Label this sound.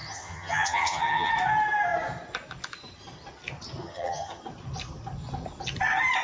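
rooster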